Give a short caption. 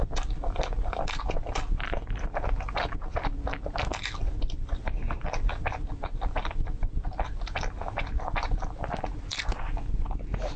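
Close-miked biting and chewing of cream puffs: soft pastry and cream worked in the mouth, with many small irregular clicks and crackles. A steady low hum lies underneath.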